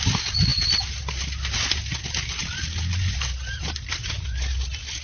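Dry corn leaves and stalks rustling and crackling as ears of corn are picked by hand, with many small snaps and clicks over a low steady rumble. A bird gives a short high call about half a second in, with faint chirps later.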